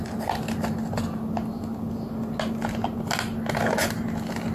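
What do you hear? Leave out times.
Hands handling a small cardboard box and loose plastic shrink-wrap: scattered crinkles, light scrapes and taps of card as the box is opened, over a faint steady low hum.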